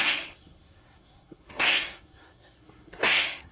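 Three loud swishing, whip-like hits about a second and a half apart, each cutting in suddenly and fading quickly: the blows of a staged play fight.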